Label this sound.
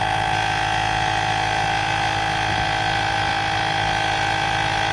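air compressor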